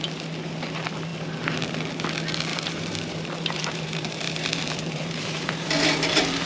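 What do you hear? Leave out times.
Ribeye steak sizzling and charcoal crackling on a portable flat pack charcoal grill, a steady hiss with scattered small pops.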